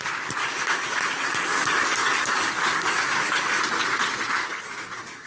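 Audience applauding: many hands clapping at once, dying away near the end.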